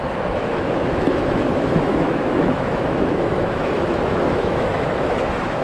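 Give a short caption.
River rapids rushing and splashing around an inflatable pontoon boat, with wind buffeting the microphone.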